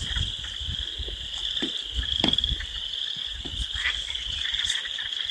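A steady, high-pitched chorus of many frogs calling from the pond, with low rumbles on the microphone.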